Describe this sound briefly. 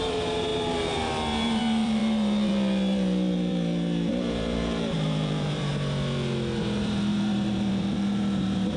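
2015 Yamaha R1's crossplane inline-four engine on a wet track. The engine note drops as the rider shuts off and brakes hard from about 130 mph.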